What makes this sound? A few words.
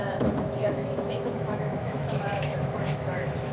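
cutting board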